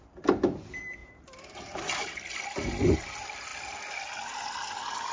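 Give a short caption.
Water pouring from the spout of a small Rinnai tankless water heater into a plastic bucket, a steady splashing rush.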